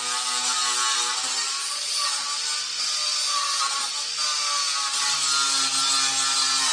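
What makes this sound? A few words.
power tool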